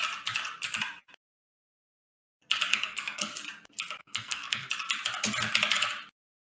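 Computer keyboard typing in quick runs of keystrokes: a spell of about a second and a half, a pause, a longer spell of about three and a half seconds, then a few more keystrokes near the end.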